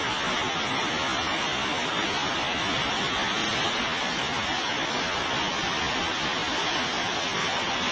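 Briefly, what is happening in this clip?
A large waterfall with a heavy flow of muddy water pouring over a rock ledge into a misty plunge pool. It makes a loud, steady rush of falling water.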